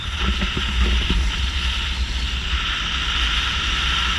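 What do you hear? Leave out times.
Wind and road noise of a car driving, picked up by a camera mounted on the outside of the vehicle: a steady rushing hiss over a low rumble.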